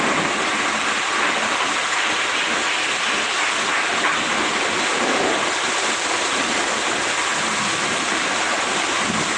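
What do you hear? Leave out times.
Steady rushing hiss of water spray at a car wash, even throughout.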